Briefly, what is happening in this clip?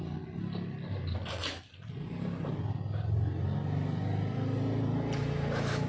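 A person slurping instant noodles from a fork.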